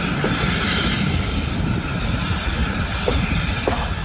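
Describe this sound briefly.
Heritage railway passenger carriage running along the track, heard from an open window: a steady rumble of wheels on rail, with a few short knocks scattered through it.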